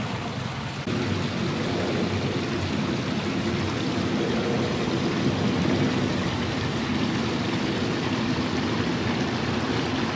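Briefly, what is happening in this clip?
Water from small waterfalls spilling over stone ledges into a backyard koi pond, a steady splashing trickle.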